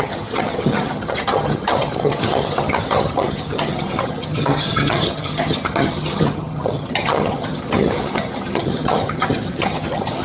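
An American Bully dog licking and chewing up scraps of raw ground-beef satin balls off a plastic crate floor tray: a string of irregular smacking, lapping and clicking sounds.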